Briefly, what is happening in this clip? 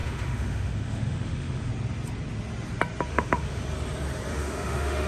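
Steady low outdoor rumble of distant traffic.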